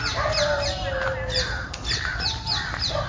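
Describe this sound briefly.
Birds chirping.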